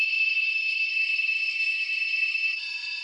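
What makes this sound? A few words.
buzzer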